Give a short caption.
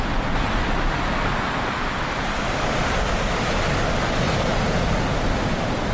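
Ocean surf.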